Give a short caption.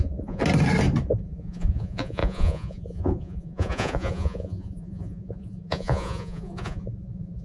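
Spoons scraping and knocking in a non-stick pot of cooked rice pilaf as it is fluffed and dished out onto a platter, in scattered short knocks and scrapes.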